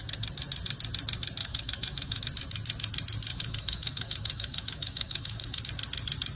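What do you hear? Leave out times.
Cordless endodontic motor with a contra-angle handpiece driving a rotary file in forward reciprocating mode (150° forward, 30° back): a high whine that pulses rapidly and evenly as the file switches direction.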